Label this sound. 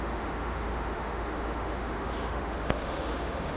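ambience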